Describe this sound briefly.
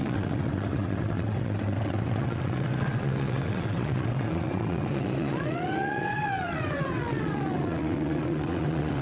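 Many motorcycles riding past one after another at low speed, their engines running in a dense, steady mix.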